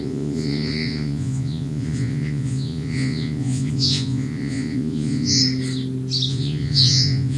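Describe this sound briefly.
Birds chirping in many short, high notes in quick succession, over a steady low hum.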